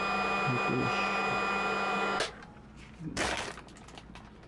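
Cordless drill-driver running steadily as it backs a screw out of the scooter's deck cover, stopping about two and a half seconds in with a sharp click. A short clatter follows about a second later.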